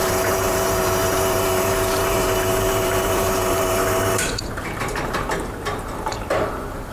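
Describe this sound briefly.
Nuova Simonelli Appia Life espresso machine flushing water through its group head during a cleaning rinse.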